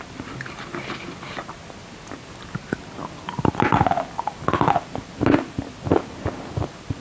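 Crunchy bites and chewing of a chocolate-covered bar, close to the mouth: three loud crunches in the second half, then softer chewing crunches.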